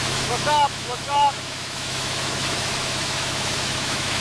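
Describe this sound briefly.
Steady rush of wind and water spray over the steady drone of the tow boat's motor as it pulls a water skier at speed.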